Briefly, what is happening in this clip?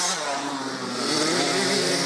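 Several small motocross bikes ridden on a dirt track, their engines revving up and down as they pass, with more than one engine note overlapping at once.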